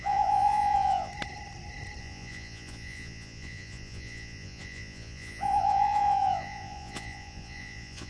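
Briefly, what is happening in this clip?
Owl calls at night.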